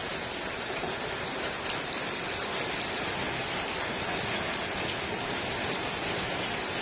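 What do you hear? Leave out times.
Steady rain falling: an even hiss that holds at one strength throughout.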